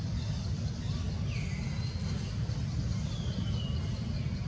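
Forest ambience: a steady high insect hiss over a low rumble, with four falling whistled calls from a bird, one longer one near the middle and two close together near the end.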